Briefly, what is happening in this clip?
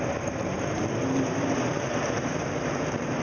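Steady rumble of car engines in slow, stop-and-go cruise traffic, with cars moving close alongside.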